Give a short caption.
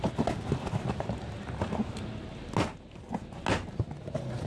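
Cardboard carton being cut and pried open by hand and its flaps pulled apart: a string of sharp knocks and scrapes of cardboard.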